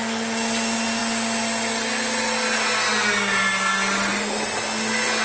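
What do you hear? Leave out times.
Small electric gear motor running steadily, rocking a water-filled PVC soaking tube back and forth.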